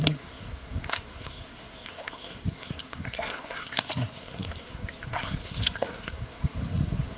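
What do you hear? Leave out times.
Hands digging in wet mud and shallow water: scattered squelches, small splashes and drips as freshwater clams are pulled out of the mud.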